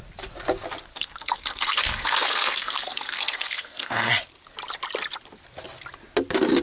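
Water splashing and trickling, mixed with irregular knocks and handling sounds, loudest about one and a half to two and a half seconds in and again near the end.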